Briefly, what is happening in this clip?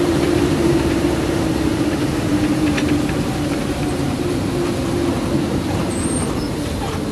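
Diesel engine of an Ashok Leyland MSRTC bus running on the road, a steady drone whose pitch rises and falls slightly as the bus speeds up and eases off.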